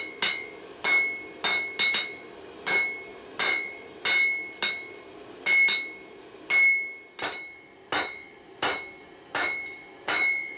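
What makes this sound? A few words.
anvil hammering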